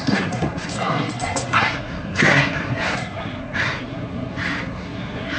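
Boston terriers making a series of short, sharp dog noises while scuffling with a cat. The loudest comes about two and a half seconds in, followed by fainter ones about a second apart.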